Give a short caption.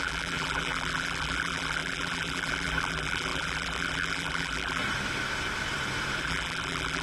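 Helicopter in flight heard from inside the cabin: steady engine and rotor noise with a constant low hum and a high whine.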